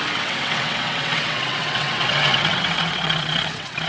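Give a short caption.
Kubota L3608 tractor's diesel engine running under load as it pushes soil with its front blade.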